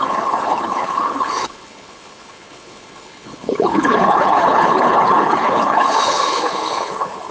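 Scuba diver's regulator exhaling, heard underwater: bubbles gurgling out in two long breaths, one stopping about one and a half seconds in and the next starting about three and a half seconds in and lasting nearly four seconds.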